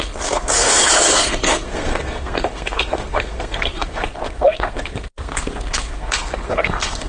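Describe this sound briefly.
Close-up eating sounds of a large fried chicken: crunchy bites and chewing.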